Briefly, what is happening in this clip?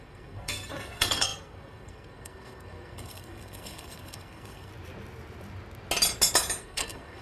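Iron tools and bars clinking against each other in a blacksmith's coal forge as the fire is tended.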